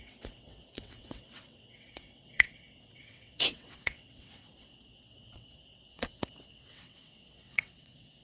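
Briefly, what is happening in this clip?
Crickets chirring steadily in several high bands.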